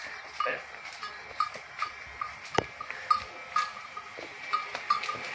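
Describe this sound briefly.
A small metal bell on livestock jingling in quick, irregular clinks as the animals move about, with a few scattered knocks among them.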